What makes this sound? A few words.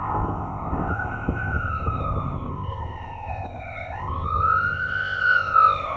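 fire truck siren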